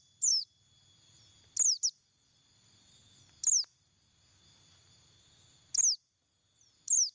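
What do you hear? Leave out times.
White-eye of the buxtoni race (pleci buxtoni) giving its 'ngalas' call.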